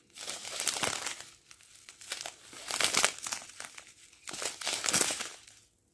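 Small clear plastic bags of square diamond-painting drills crinkling as fingers press and push the drills around inside. The crinkling comes in several bouts with short pauses, and stops briefly about five and a half seconds in.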